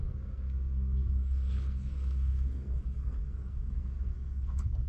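Steady low rumble of wind buffeting the GoPro's microphone, with a few faint ticks.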